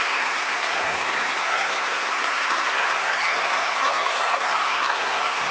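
Audience applauding steadily, with a few cheers rising above the clapping.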